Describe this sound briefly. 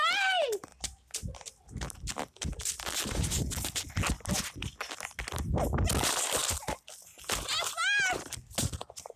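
Kick scooter and a handheld phone moving fast along a concrete walkway: a steady run of clicks and knocks, with several loud gusts of wind on the microphone and short bursts of voices calling out.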